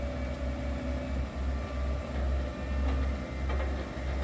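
Heavy engine running with a loud, pulsing low rumble; a steady higher engine tone drops away about a second in.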